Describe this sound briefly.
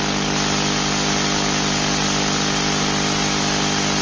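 Steady hiss with a low electrical hum from the microphone and room, with no other sound standing out.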